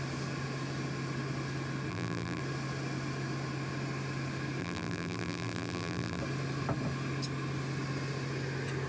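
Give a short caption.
Steady low hum of a running blower motor.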